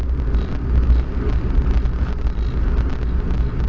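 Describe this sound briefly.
A car being driven: steady low rumble of the engine and tyres on the road, heard from inside the car.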